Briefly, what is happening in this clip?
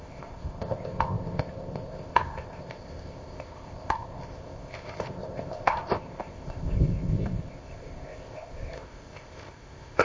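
Pickleball paddles striking the plastic ball in rallies.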